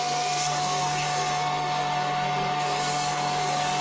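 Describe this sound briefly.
Thickness planer running with a steady motor hum and the hiss of its cutter planing a hardwood board being fed through.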